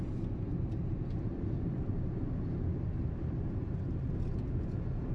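Steady low rumble of road and engine noise inside a moving car with its windows shut, with a few faint clicks.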